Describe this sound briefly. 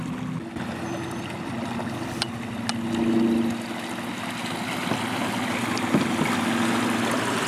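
Electric trolling motor of 55 lb thrust driving a small pontoon boat: a steady multi-pitched hum over churning water.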